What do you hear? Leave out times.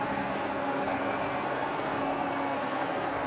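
Truck-mounted mobile crane's engine and hydraulics running steadily under load while holding a bridge crane girder, a constant mechanical drone with several steady tones.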